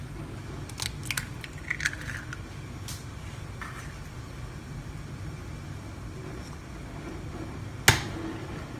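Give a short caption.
Eggs tapped against a glass mixing bowl and broken open.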